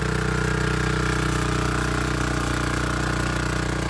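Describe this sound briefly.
Micojet diesel power tiller engine running steadily under load as its rotary tines churn wet soil, with a knocking diesel beat.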